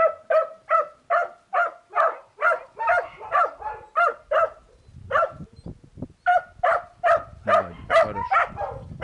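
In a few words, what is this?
dog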